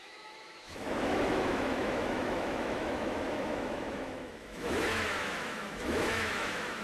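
A car engine running, much louder from about half a second in, then revved twice in the second half.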